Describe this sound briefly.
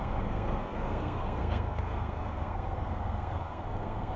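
Motorcycle on the move: a steady low engine hum under a continuous rush of wind and road noise.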